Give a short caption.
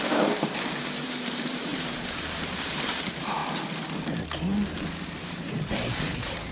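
Steady rain falling, with irregular knocks and rustles through it.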